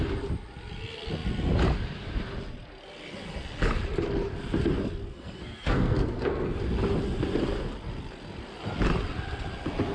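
Bicycle tyres rolling and rumbling over wooden ramps, with a sharp knock every two seconds or so as the wheels hit ramp lips and land.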